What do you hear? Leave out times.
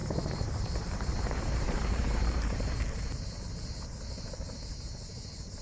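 Firefighting helicopter with an underslung water bucket flying nearby.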